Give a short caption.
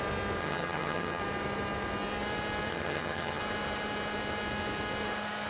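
Hobbyking Breeze model plane's electric motor and propeller running steadily, heard from the camera on board: a constant hum with several high tones over a steady hiss.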